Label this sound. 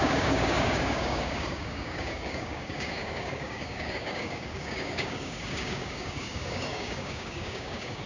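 freight train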